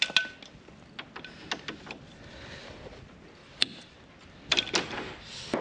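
Scattered sharp clicks and knocks of a PEX crimping tool and brass fittings being handled at a PEX radiant-heat manifold, with a few clustered clacks near the end.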